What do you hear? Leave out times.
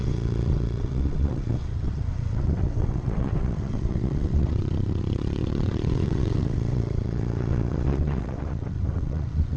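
Motorcycle engine running steadily under way, heard from the rider's on-board camera with road and wind noise over it.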